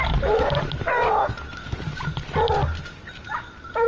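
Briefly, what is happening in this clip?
Hunting dogs baying: a run of short yelps.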